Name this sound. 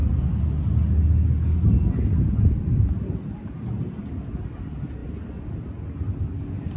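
motor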